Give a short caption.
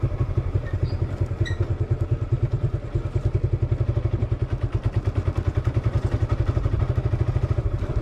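Suzuki Gixxer motorcycle's single-cylinder engine running at low revs, a steady, even, low exhaust beat as the bike rolls slowly.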